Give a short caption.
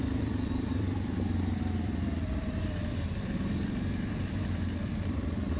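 ATV engine running while riding a dirt trail, its pitch rising and falling as the throttle changes, over steady rushing noise.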